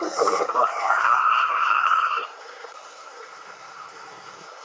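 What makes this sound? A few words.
propane torch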